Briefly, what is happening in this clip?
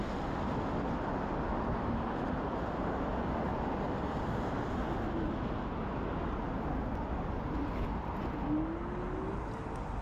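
Steady road and wind noise from riding a Dualtron Thunder 3 electric scooter on wet pavement, with car traffic running alongside.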